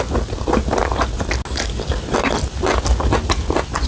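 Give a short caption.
Close-miked ASMR chewing and crunching of Korean flat dumplings and raw vegetables such as bean sprouts, cabbage and carrot: a dense run of small crunches and wet mouth clicks.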